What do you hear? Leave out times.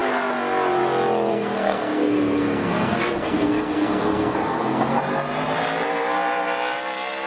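V8 engine of the No. 02 2010 Ford Fusion NASCAR Canadian Tire Series stock car running hot laps on an oval. The engine pitch climbs and falls over and over as the car accelerates down the straights and lifts into the turns.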